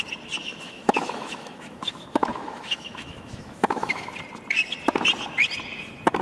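Tennis rally on a hard court: five sharp racket-on-ball strikes, one about every second and a quarter as the ball goes back and forth, with short high shoe squeaks on the court between hits.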